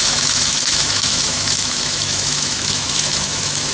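Urad dal vada batter balls frying in hot coconut oil in a kadai: a steady sizzle with a few scattered small crackles.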